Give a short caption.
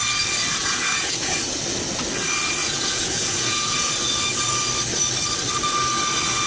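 Power saws cutting oriented strand board.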